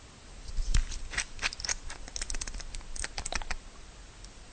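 Glass nail polish bottle being opened by hand: a quick run of sharp clicks and scrapes as the cap is twisted off its threads, the first click the loudest.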